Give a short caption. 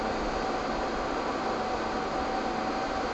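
Fire engine running its water pump, a loud, steady engine drone with a constant whine through it, while its hoses are charged.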